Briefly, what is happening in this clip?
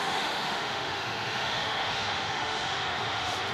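Boeing 767-300 freighter's twin jet engines spooling up to takeoff power, growing steadily louder.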